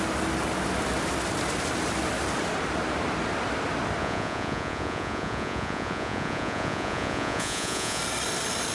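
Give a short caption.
Car wash tunnel brushes: spinning blue foam and cloth wash brushes scrubbing and slapping along a car's body, over steady water spray and a faint motor hum.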